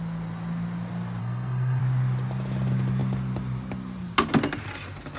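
Toyota Supra's plastic engine cover being pressed down onto its mounts: a few sharp clicks and knocks about four seconds in, then one loud clunk just before the end. A steady low hum runs underneath and stops as the knocks begin.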